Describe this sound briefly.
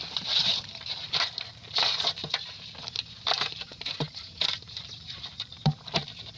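A hand rummaging through a metal basin heaped with snails.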